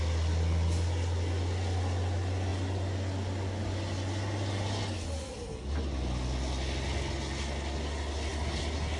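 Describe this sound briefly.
Straight-piped Caterpillar C15 diesel in a semi truck running loud on the road.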